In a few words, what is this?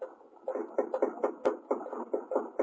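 thumping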